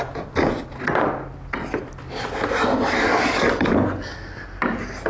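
Veritas cabinet scraper pushed across a board in repeated strokes: the blade rasps along the wood as it lifts thin shavings. A few sharp knocks come between the strokes.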